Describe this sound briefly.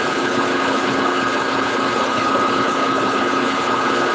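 Milling machine spindle running a boring head that is cutting a drilled hole out to its final diameter: a steady machine drone with a constant high whine.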